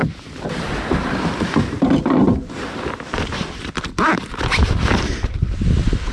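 Handling noises on a plastic fishing kayak: clothing rustling and a few soft knocks as a freshly caught bass and a phone are handled. A low rumble, like wind on the microphone, sets in near the end.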